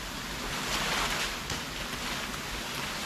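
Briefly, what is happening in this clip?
Machete chopping through brush and saplings.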